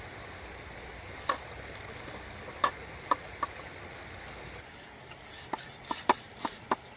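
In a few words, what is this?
cleaver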